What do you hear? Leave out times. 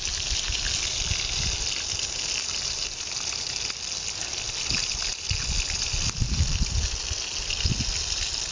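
Meat frying in a pan over a wood fire: a steady, dense sizzle, with a few low bumps from the pan being handled and stirred.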